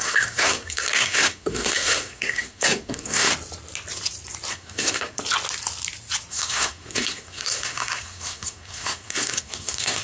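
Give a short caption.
Slime mixed with beads, sequins and glitter being kneaded, squeezed and stretched by hand: irregular sticky clicks and pops, some loud and sharp.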